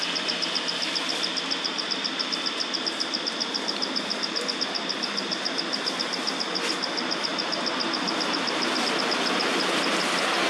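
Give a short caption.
Steady, high-pitched, rapidly pulsing insect buzz over a low engine hum.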